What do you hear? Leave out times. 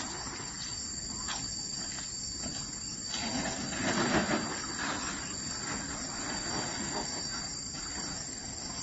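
Insect trilling.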